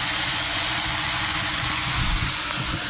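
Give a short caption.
Cola in an open blender jar fizzing hard as a green liquid is poured in.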